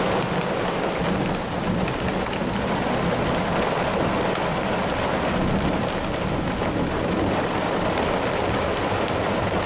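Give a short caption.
Thunderstorm: steady rain with rolling thunder.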